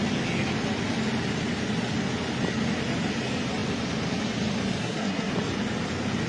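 Military cargo trucks' engines running as the column drives slowly past, a steady low drone.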